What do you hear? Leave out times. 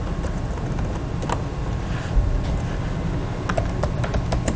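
Computer keyboard typing: irregular runs of keystrokes as words are entered into a spreadsheet, over a low steady background rumble.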